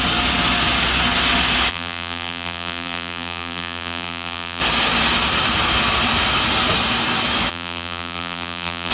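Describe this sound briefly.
Sawmill running with a steady engine drone.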